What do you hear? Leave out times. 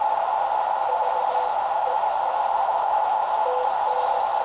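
Shortwave receiver hiss heard through a narrow audio filter, with a weak Morse code (CW) tone keying in and out underneath: a faint signal from a distant station being copied by ear.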